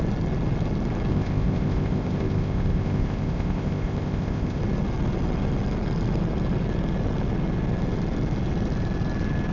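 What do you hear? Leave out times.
Helicopter rotor and turbine engine running steadily in level flight, heard from inside the cabin: a constant heavy drone with a thin high whine running through it.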